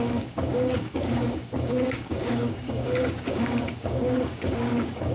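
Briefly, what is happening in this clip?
Consul 13 kg top-load washing machine agitating a soaked queen-size comforter.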